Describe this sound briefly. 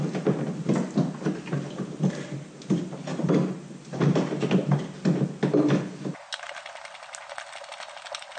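Hands working in an SUV's rear cargo area: irregular knocks, clicks and rattles as wiring, trim and tools are handled.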